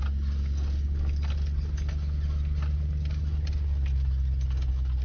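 Mercedes ML SUV driving slowly over a rough dirt track, heard from inside the cabin: a steady low drone with many small clicks and rattles over it. The drone's pitch drops slightly about three and a half seconds in.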